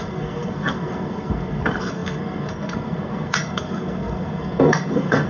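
Scattered light clicks and taps of hands handling the RC truck's battery and charging lead, the sharpest about four and a half seconds in, over a faint low hum.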